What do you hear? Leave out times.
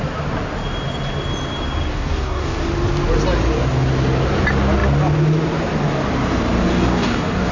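Town-centre street traffic with a double-decker bus's diesel engine running close by, and passers-by talking.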